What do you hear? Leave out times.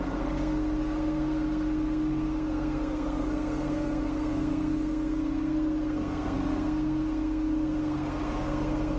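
1975 Ford 550 backhoe's diesel engine running steadily at working revs.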